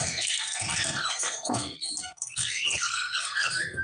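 Short squeaky chirps and twitters from a caged European goldfinch and canary, with wing flutter and a sharp click about one and a half seconds in.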